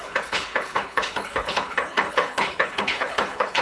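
Two cleavers chopping soft candy on a wooden board for tontoko-ame: a fast, rhythmic run of knife knocks, about four to five a second. The two choppers' strokes interlock like a polyrhythm.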